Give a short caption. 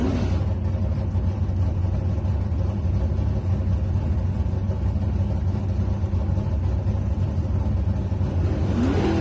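Drag race car engines at a dragstrip, rumbling loudly at idle, with a few short throttle blips.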